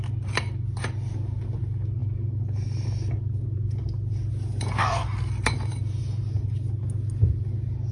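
Metal spoon scooping runny icing from a mixing bowl, with soft scrapes and a few short clinks of the spoon against the bowl, over a steady low hum.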